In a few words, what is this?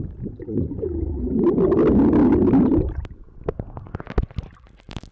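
underwater water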